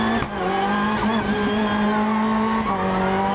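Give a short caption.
Race car engine heard from inside the cabin, revving hard and easing off over and over.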